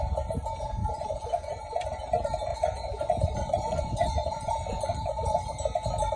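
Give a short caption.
Many bells on a walking flock of sheep clanking continuously in a dense jangle, over a low rumble.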